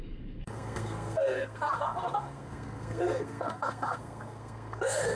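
A girl's high-pitched squeals and whimpering cries, starting about a second in and rising and falling in pitch, as a bowl of water is dumped over her head, with a sudden splash as her cries begin.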